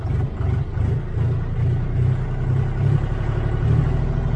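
John Deere 5039D tractor's three-cylinder diesel engine being throttled up from idle to about 1500 rpm, picking up speed just after the start and then running steadily at the higher speed.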